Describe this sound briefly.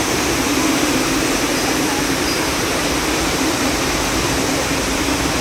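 Steady city background noise: an even rushing hiss with a constant low hum underneath, from street traffic.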